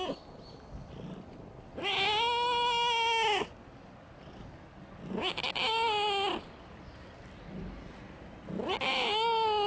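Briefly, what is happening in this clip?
A young black-and-white female cat giving loud, drawn-out yowling meows while being stroked.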